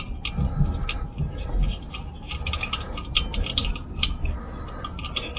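Irregular light metallic clicks and small rattles as nuts and spring washers are spun by hand onto the studs of a Vespa PX engine.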